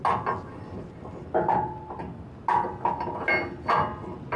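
Steel locking pins being fitted into a steel axle and coupler frame: several sharp metallic clinks and clanks, some ringing briefly.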